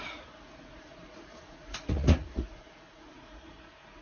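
Three quick soft knocks on the table about two seconds in, the middle one the loudest and deepest, from hands handling things at the table, after a brief rustle at the start; a faint steady hum underneath.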